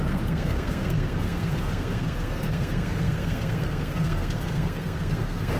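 Kontiki winch drum spinning fast as the kontiki pulls the mainline off it, a steady low rumble.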